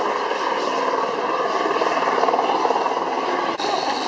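Light single-engine helicopter flying low overhead: a steady turbine whine over the rotor noise.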